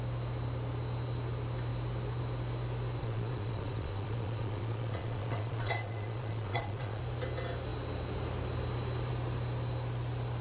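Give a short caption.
A loud, steady low machine drone.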